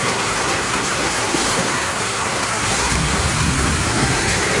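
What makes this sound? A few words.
rain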